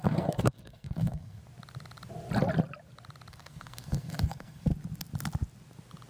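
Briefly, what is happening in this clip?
A camera microphone dipping in and out of swimming-pool water.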